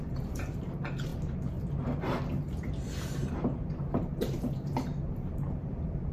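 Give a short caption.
Close-miked hand-eating sounds: fingers mixing rice and curry on plates and wet chewing, with many small clicks and squishes over a steady low hum. A few sharper taps stand out.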